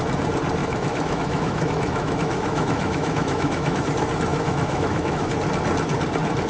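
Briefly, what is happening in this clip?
Small oscillating ('wobbler') live-steam model engine running steadily with a fast, even mechanical beat, on low steam pressure of about 4 or 5 psi by the builder's estimate.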